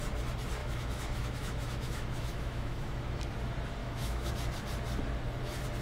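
Damp paper towel rubbed under the fingertips over a painted chair seat in short repeated strokes, wiping off paint to distress the stenciled finish. A steady low hum runs underneath.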